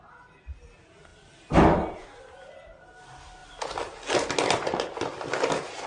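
A single dull thump, the loudest sound, a little under two seconds in, then a couple of seconds of thin plastic packaging crinkling and rustling as a hand rummages in the bag.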